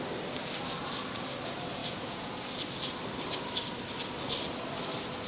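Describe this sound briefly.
Crochet hook working wool yarn: faint, irregular soft scratches and rustles as stitches are pulled through.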